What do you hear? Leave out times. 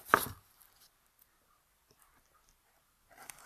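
Firebox Folding Chef Knife cutting through a whole yellow onion on a cutting board: crunching of the papery skin and flesh.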